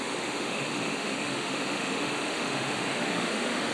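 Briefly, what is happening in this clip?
Metro-North M8 electric multiple unit pulling out of the station and picking up speed, its traction motors whining upward in pitch over the rumble and clicking of its wheels.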